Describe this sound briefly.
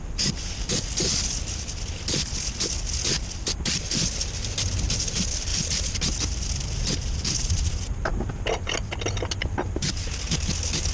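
Hand-tool work on a stripped Isuzu 4BD2T diesel engine block.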